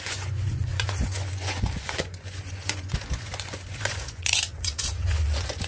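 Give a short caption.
Bubble wrap and plastic packaging crinkling and rustling in irregular crackles as it is handled, slit with a box cutter and pulled open.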